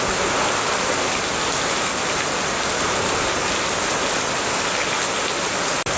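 Heavy rain pouring steadily onto an asphalt road, a dense even hiss of drops striking the wet surface. It cuts out for an instant near the end.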